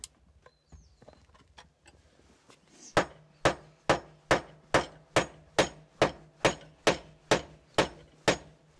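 Steady hammer blows on a hard object, a little over two a second, starting about two and a half seconds in.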